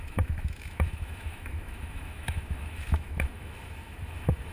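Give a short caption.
Mountain bike riding fast down a dirt forest trail, heard from a camera mounted on the rider or bike: a steady rumble of tyres on dirt, broken by frequent sharp, irregular clacks and knocks as the bike rattles over bumps.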